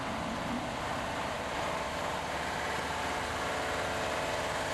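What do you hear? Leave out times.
Heavy diesel engines running as a Liebherr R974B crawler excavator loads a Mercedes-Benz SK dump truck.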